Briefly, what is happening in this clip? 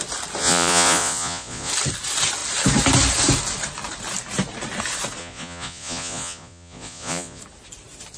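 Tissue paper and a fabric drawstring dust bag rustling as the bagged handbag is lifted out of its box and handled.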